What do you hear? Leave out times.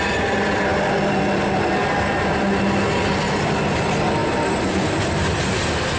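A freight train passing close by: G class diesel-electric locomotive G539 and the 81 class locomotives behind it run past with their engines working.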